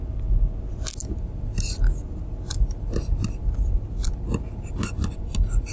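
A pen stylus tapping and scratching on a tablet screen while handwriting: a faint string of short, irregular clicks, about two or three a second.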